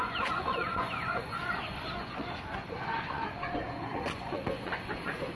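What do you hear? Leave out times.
Aseel chickens clucking: many short clucks repeated throughout, with a few sharp clicks scattered among them.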